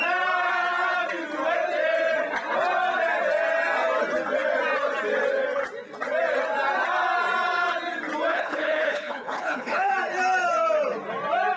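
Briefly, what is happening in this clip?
A group of men chanting, shouting and cheering together, loud and unbroken, their voices overlapping.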